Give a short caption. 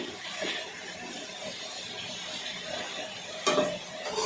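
Chicken frying in oil in a metal pot on a gas stove: a faint steady sizzle broken by about five sharp metal clanks as the pot is stirred and handled.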